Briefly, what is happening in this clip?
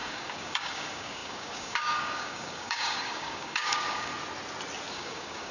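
Old wall-mounted tumbler light switches flicked by hand.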